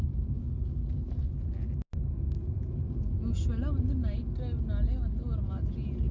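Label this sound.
car interior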